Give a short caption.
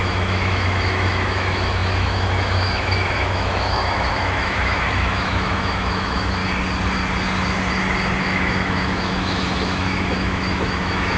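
Crickets chirping in a steady, evenly pulsed high trill, over a low steady hum.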